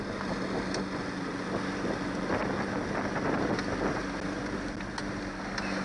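Johnson 90 hp V4 two-stroke outboard running at a steady drone through choppy water, with wind buffeting the microphone and a few sharp knocks as the hull meets the waves.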